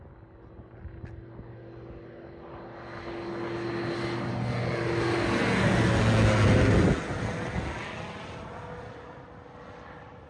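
Single-engine propeller airplane at takeoff power climbing out and passing low overhead. The engine and propeller hum builds to its loudest about six and a half seconds in, drops sharply in pitch as the plane passes, then fades as it flies away.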